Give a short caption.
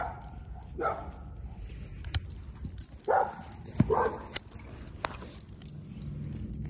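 A dog barking.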